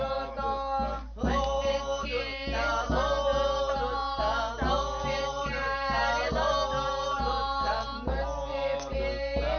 Lithuania - TU GERVAL, LADUTO (KETURINĖ)